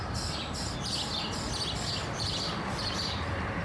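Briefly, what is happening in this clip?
Small birds chirping.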